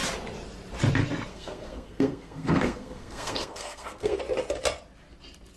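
Plastic food-carrier containers, lids and dishes handled on a table: several separate knocks and clatters.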